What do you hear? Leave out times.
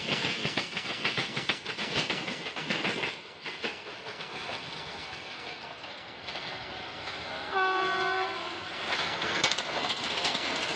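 Goods wagons clattering past on the rails.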